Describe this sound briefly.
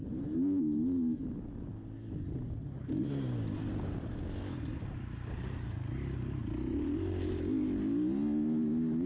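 KTM motocross bike engine revving up and down as the throttle is opened and closed around the track.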